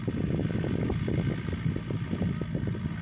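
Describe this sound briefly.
John Deere 5085M tractor's four-cylinder diesel engine running steadily under load while pulling a moldboard plough through the soil. Irregular low rumbling gusts of wind on the microphone run over the engine tone.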